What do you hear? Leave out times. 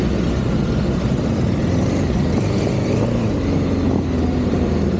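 Honda Africa Twin CRF1100's parallel-twin engine running steadily at low speed while the bike rides over a dirt track, its pitch wavering a little with the throttle.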